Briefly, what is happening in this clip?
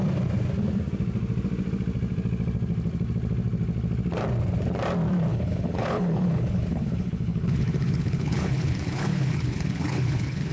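Kawasaki ER-6's parallel-twin engine running through an IXIL full exhaust system, idling loudly with repeated throttle blips.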